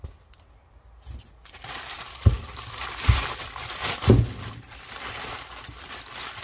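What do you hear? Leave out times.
Clear plastic bag crinkling and rustling as a heavy alternator is lifted out of its cardboard box and unwrapped by hand.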